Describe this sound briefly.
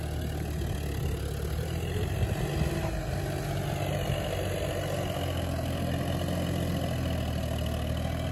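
VST Zetor 5011 tractor's three-cylinder diesel engine running steadily under load while pulling a tine cultivator through dry field soil, its pitch rising and falling slightly.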